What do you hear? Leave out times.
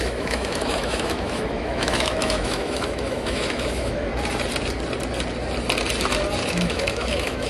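Brown kraft paper rustling and crinkling in irregular bursts as a stainless-steel mug is wrapped in it. Underneath runs a steady background hum with faint voices.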